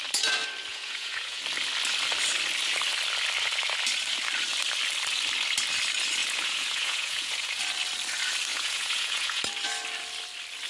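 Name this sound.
frying food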